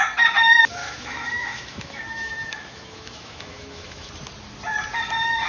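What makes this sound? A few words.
bird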